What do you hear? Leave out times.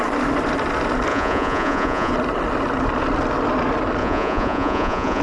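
Mountain bike rolling downhill on a concrete trail.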